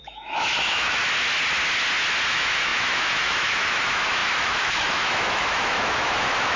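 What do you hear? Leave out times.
High-power model rocket launching, heard from a camera riding on it.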